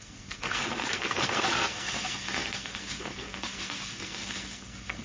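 Clear plastic bag crinkling and rustling as scoops of potassium nitrate are poured into it from a plastic measuring cup and the bag is handled. The rustling starts about half a second in.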